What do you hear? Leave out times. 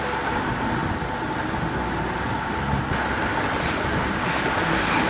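Steady rush of wind and tyre noise from riding a road bike, heard on a ride-mounted camera.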